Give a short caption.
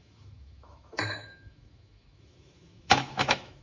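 A steel spoon and plate clinking.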